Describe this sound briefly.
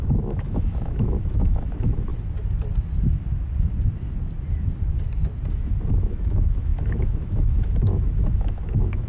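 Low rumble of wind and handling noise around a kayak, with scattered light knocks.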